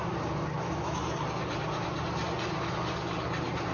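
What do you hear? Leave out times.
Manual toothbrush scrubbing teeth, steady and continuous over a constant low background hum. A brief low tone.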